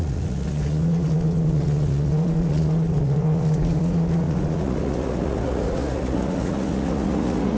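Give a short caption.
Honda Civic 4WD's four-cylinder engine running loud at high revs, its pitch rising and falling again and again as the throttle is lifted and reapplied, over a constant hiss of tyres on snow.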